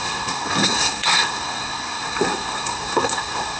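Small clicks and fumbling of fingers handling a plastic servo connector plug and its leads, the sharpest click about a second in and a few lighter ones after. A faint steady tone sits underneath.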